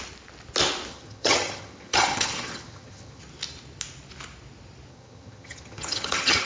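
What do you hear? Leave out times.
Hands squeezing and pressing a glossy slime, its trapped air popping and crackling in quick bursts of sharp clicks.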